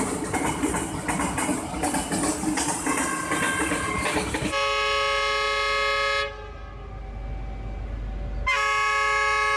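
A train of tank wagons rolling past with its wheels clattering on the rails. Then a diesel locomotive sounds its multi-tone horn in two long blasts: the first about four and a half seconds in and lasting about two seconds, the second about four seconds later. A low engine rumble runs between them.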